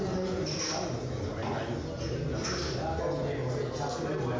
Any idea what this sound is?
Soundscapes > Indoors
This audio contains sounds inside a bar like conversations ,speeches, forks,glasses.